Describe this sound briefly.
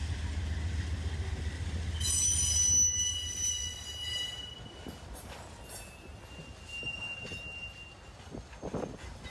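CSX freight train passing close by: the diesel locomotive's low engine rumble as it goes past.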